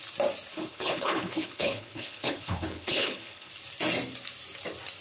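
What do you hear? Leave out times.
Sliced onions and green chillies sizzling in hot oil in a kadai while a metal spoon stirs them, scraping the pan about half a dozen times.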